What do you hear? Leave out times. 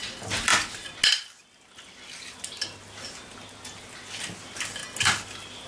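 Metal spoon clinking and scraping against a stainless steel bowl as raw beef chunks with sliced peppers and onions are stirred.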